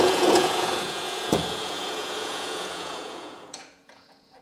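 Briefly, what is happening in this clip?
Benchtop drill press running steadily, drilling test holes in an aluminium profile, louder and uneven while the bit cuts.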